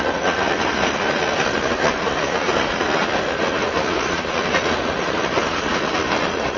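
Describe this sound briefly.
Freight train of open-top hopper cars rolling past: a steady rumble and rattle of wheels on rail.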